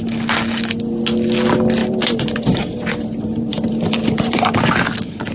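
Paper and plastic packaging of a K-pop season's greetings set being handled: scattered light crackles, rustles and small knocks, over a faint steady hum.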